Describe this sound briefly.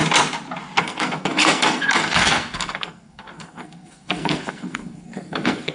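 Plastic clicks, knocks and rattles from an older Canon Pixma inkjet printer being handled.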